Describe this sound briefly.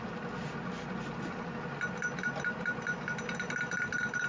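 A couple of knocks.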